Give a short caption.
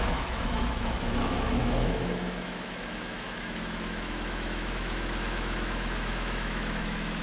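Audi RS3's turbocharged 2.5-litre inline-five starting up.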